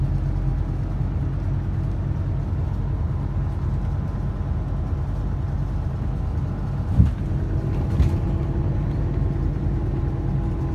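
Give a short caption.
A Scania K280UB Citywide LE bus's five-cylinder diesel engine, heard from inside the passenger cabin as the bus drives, with a whine that rises and falls in pitch as it changes speed.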